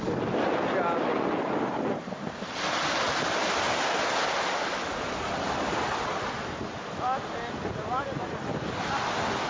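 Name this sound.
ocean waves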